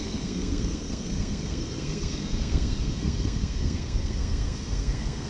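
NS ICMm (Koploper) intercity electric multiple unit rolling past on the adjacent track as it comes into the station: a steady rumble of wheels on rail.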